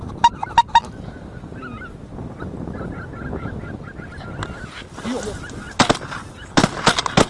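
Greater white-fronted geese honking: three loud calls near the start, then softer chatter from the flock. About six seconds in comes a rapid volley of several shotgun shots fired at the flock.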